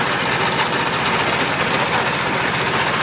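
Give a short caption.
A diesel engine running steadily and driving a screw-type mustard oil expeller that is pressing seed, with an even, rapid chugging beat.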